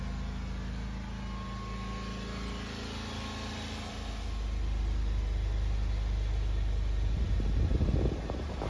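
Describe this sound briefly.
1995 Honda Acty truck's small three-cylinder engine idling steadily.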